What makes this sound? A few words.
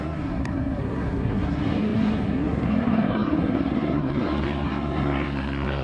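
propeller airplane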